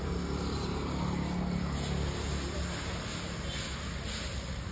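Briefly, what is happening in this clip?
Chakuli batter sizzling on a hot flat griddle as the thin crepes are poured and cook.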